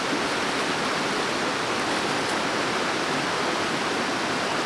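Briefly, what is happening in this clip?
River water running steadily over a stony bed, a constant rushing.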